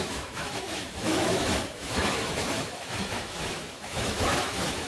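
Fabric carry bag sliding off a folded camping chair, the cloth rubbing and rustling in several swishes, the loudest about four and a half seconds in.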